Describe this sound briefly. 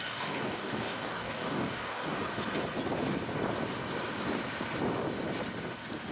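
New Holland T7030 tractor's six-cylinder diesel working under load, driving a Pöttinger loader wagon whose pickup and chopping rotor gather a swath of grass for silage. A dense, continuous mechanical din that rises and falls a little as it goes.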